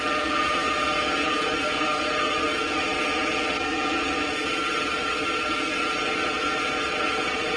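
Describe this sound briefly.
The Ingenuity Mars helicopter's coaxial rotors spinning in a vacuum test chamber on Earth at Mars-like low pressure.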